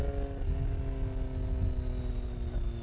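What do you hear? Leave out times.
Motorcycle engine heard onboard while riding.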